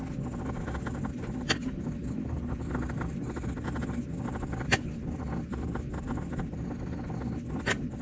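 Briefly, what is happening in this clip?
Wax-based colored pencils scratching faintly across paper in quick, short hatching and cross-hatching strokes, with a few sharp clicks spread through the stretch.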